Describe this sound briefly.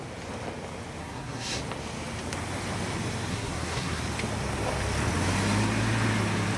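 Jeep Wrangler TJ's engine running at low speed as it crawls over boulders, the revs swelling and easing again and again under load.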